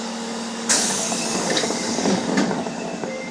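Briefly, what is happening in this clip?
Osaka subway Tanimachi Line train heard from the cab.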